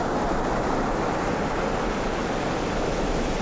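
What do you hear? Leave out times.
Ocean surf breaking and washing up a sandy beach in a steady, swelling rush.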